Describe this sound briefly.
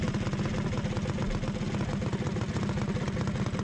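Onboard sound of a Predator 212 single-cylinder four-stroke kart engine running steadily at low speed, a constant low drone with no revving, with other kart engines around it.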